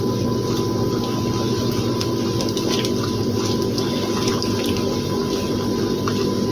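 A spatula stirring a pan of simmering homemade teriyaki sauce, with scattered small pops from the bubbling liquid over a steady low hum.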